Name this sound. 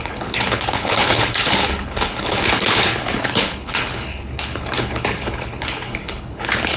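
plastic packaging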